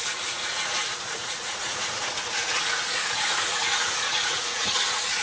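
Kitchen faucet running steadily as a pan is rinsed under it.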